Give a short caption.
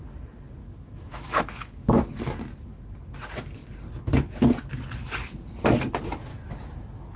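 Paper and card pieces being handled and laid down on a work surface.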